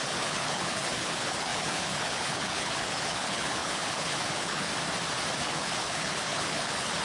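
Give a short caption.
Mountain stream pouring over a small concrete weir: a steady, loud rush of water.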